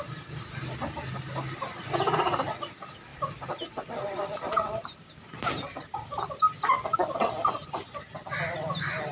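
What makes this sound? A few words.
rooster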